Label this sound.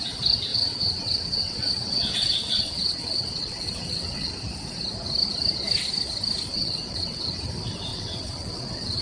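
insect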